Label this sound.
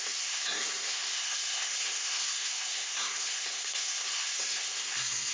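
frying food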